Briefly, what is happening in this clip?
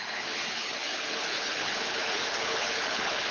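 Train hauled by the LNER A3 steam locomotive 60103 Flying Scotsman on the move.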